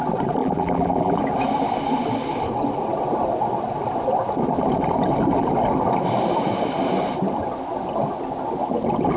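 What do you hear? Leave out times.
Scuba breathing through a regulator underwater.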